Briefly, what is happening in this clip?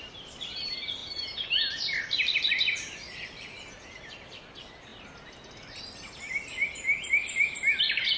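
Songbirds singing: high chirps and trills, several birds overlapping, coming in four bouts with short lulls between, over a faint steady background hush.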